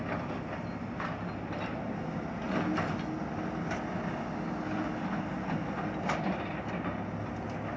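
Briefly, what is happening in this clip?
Kato HD700VII crawler excavator's diesel engine running steadily under load as it digs and loads soil, with occasional knocks from the bucket and soil.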